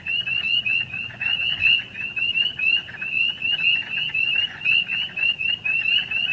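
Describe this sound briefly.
A chorus of frogs.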